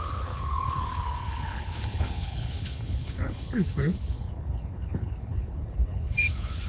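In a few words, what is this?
RC airplane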